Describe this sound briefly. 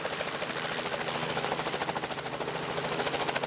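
Robinson R44 helicopter close by, its main rotor chopping steadily over the piston engine as it descends, hovers and sets down on its skids. The rotor keeps turning at the same steady chop after touchdown, dipping slightly in loudness now and then.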